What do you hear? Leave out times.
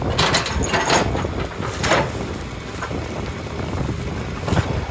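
Komatsu PC290LC hydraulic excavator's diesel engine running under load as its bucket and thumb work a brush and log pile.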